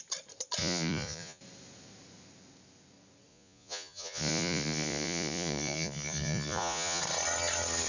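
Kawasaki TD40 two-stroke brush cutter engine being pull-started: two short recoil-starter pulls, then about four seconds in it fires and runs loudly. It is running on gasoline dripped straight into the carburetor, a test for a clogged carburetor.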